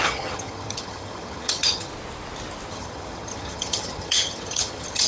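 A few short, sharp metallic clicks, a pair about one and a half seconds in and a quicker run near the end, the loudest among them: a metal wristwatch bracelet being unclasped and taken off.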